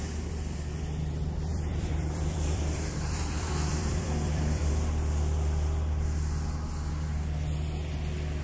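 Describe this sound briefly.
Steady low rumble of traffic under a hiss of tyres on wet pavement.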